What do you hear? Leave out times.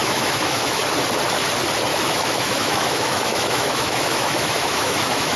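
Mountain stream rushing over rocks, a steady wash of running water.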